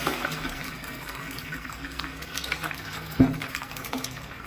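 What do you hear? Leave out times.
A toilet flushing.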